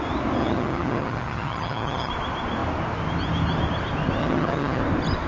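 Wind buffeting the microphone in open air, with birds calling. A small bird twice gives a quick run of high, evenly spaced chirps.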